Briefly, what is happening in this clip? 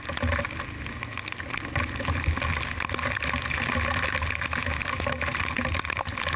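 Hail and rain pelting the camera housing in a dense, rapid patter of ticks, over the 2008 Kawasaki KLR 650's single-cylinder engine running as it rides down a gravel trail.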